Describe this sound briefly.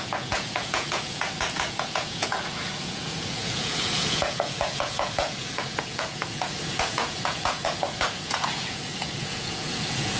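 Ground beef sizzling in a frying pan while a spoon chops and stirs it.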